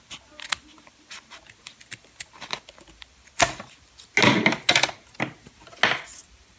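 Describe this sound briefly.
Scissors trimming thread ends at the sewn edge of an elastic band: faint snips and clicks.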